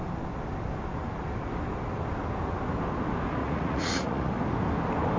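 Distant FPV racing quadcopter's motors buzzing over steady wind noise on the microphone, growing louder near the end.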